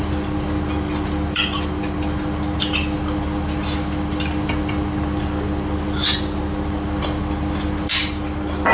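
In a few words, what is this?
tableware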